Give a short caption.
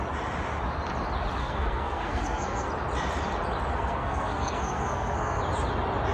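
Steady rushing background of the river, with birds calling over it.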